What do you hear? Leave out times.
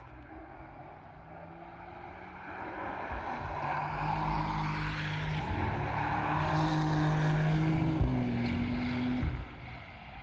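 Performance cars driven hard past a race-track verge, one after another: each engine note swells as the car approaches and fades as it goes by. Three passes are heard.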